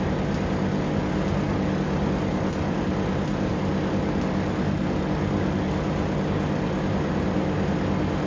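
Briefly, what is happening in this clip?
20 W fiber laser engraver running while it marks a stainless steel knob on its rotary chuck.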